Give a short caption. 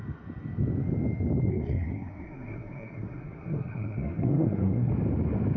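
Airbus A330-900neo airliner's Rolls-Royce Trent 7000 turbofans on final approach.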